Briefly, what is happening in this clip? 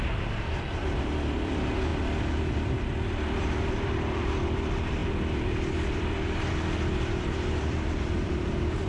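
Honda Super Cub C125's 125 cc air-cooled single-cylinder four-stroke engine and exhaust running steadily under way. The note shifts pitch a few times as the revs change.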